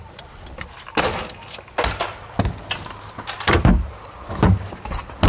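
Stunt scooter riding onto and along a metal-edged box ledge, its wheels rolling and grinding. Sharp clacks come about once a second as the wheels and deck strike the ledge and the concrete.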